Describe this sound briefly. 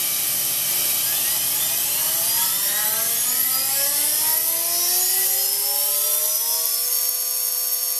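High-speed electric motor on a test bench, running at tens of thousands of rpm with a steady high whine over an airy hiss.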